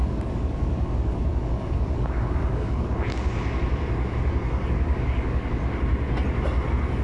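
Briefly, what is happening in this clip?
GEU diesel-electric locomotive engine running with a steady low rumble.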